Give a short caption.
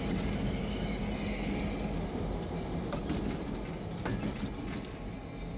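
Grand Trunk Western GP38-2 diesel locomotives rolling slowly past at close range, engines rumbling, with wheel flanges squealing on the curved track.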